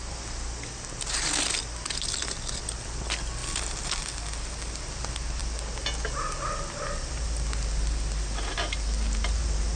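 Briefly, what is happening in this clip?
Skewered sturgeon grilling over charcoal: scattered crackling and sizzling from the coals and the cooking fish.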